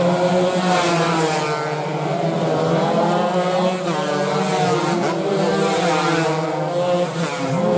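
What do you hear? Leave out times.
Several two-stroke underbone race motorcycles of the 116 cc standard class racing, their engines revving hard and overlapping, rising and falling in pitch as the bikes accelerate, shift and pass.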